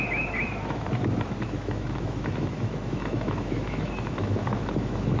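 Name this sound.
bird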